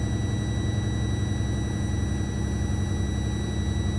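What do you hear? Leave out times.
Freightliner truck's diesel engine running at a raised idle to build air pressure in the air brake tanks. A steady high beeping tone.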